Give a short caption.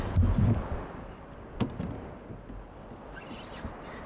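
Handling noise on a plastic fishing kayak.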